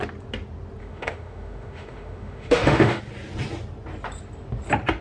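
Handling sounds at a plastic mini food chopper: scattered light clicks and knocks, a short rustling scrape a little past halfway, and a few sharper plastic knocks near the end as the chopper's lid is brought on.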